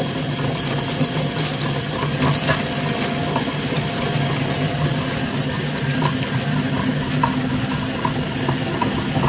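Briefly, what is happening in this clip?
Meat grinder running steadily, grinding chocolate-coated candies, with a constant hum and scattered crunching clicks.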